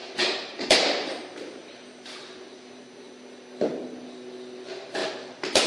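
Cricket ball struck by the bat and bouncing on the hard floor of a practice net: a few sharp wooden knocks in two groups, the loudest about a second in and near the end.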